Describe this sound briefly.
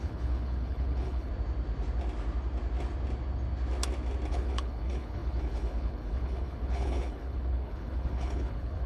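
Steady low rumble of a cargo ship's running engine, with a few short clicks now and then.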